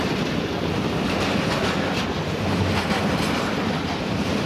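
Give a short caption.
Freight train wagons rolling past close by: a steady rumble of the train with wheels clacking irregularly over rail joints and the odd squeal from the wheels.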